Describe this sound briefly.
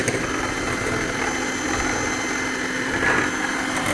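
Electric hand mixer running steadily, its beaters whipping cream in a glass bowl.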